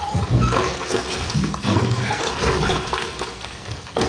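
Tap water running steadily into a stainless steel bowl of raw turkey neck pieces, splashing on the meat; near the end a hand plunges into the bowl to wash the meat.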